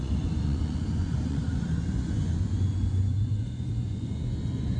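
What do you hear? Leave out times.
Cabin sound of an MD-88's rear-mounted Pratt & Whitney JT8D jet engines over a steady low rumble.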